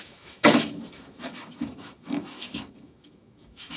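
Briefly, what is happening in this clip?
A wooden cap-rail piece being handled and fitted on a wooden boat's sheer: scattered knocks, thunks and wood rubbing on wood.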